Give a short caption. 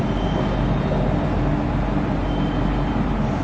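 Steady background noise with a low hum, and a few faint short squeaks of a marker drawing lines on a whiteboard.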